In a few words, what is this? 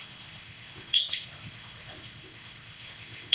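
tailorbird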